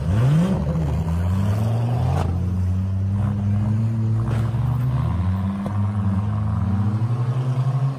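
Several demolition derby mini trucks' engines revving hard at once, their pitches rising and falling over one another, with a few sharp bangs as the trucks hit each other.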